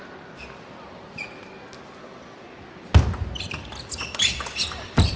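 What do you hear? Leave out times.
Table tennis rally.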